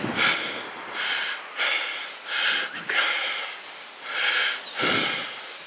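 A person breathing, in short audible breaths about two a second.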